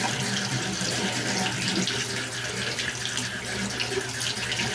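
Bathroom sink faucet running steadily, its stream splashing over a small plastic doll held under it and into the basin.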